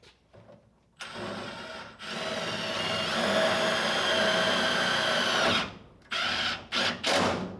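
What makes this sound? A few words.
drill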